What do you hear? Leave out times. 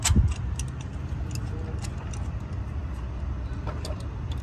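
Scattered metallic clicks and clinks from a socket and ratchet as a new spark plug is threaded in and snugged down, over a steady low hum.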